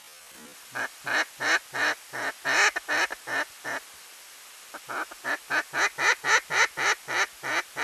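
Duck quacking in two runs of short, quick quacks, about three to four a second: a shorter run in the first half and a longer one of about twenty quacks in the second half.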